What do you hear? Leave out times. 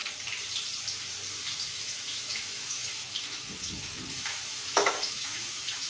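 Tomato chutney simmering in a pan on the stove, a steady sizzling hiss with small crackles.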